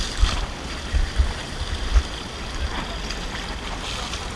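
Buckets of water thrown over an elephant, splashing a few times, with wind buffeting the microphone in low gusts.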